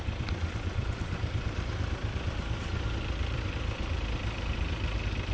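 Engines of a slow-moving queue of SUVs and jeeps running close by, a steady low rumble.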